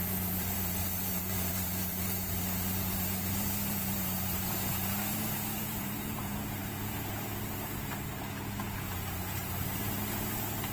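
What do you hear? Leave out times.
Komatsu PC300 excavator's diesel engine running steadily, its pitch dipping briefly again and again as the hydraulics take load while digging and swinging.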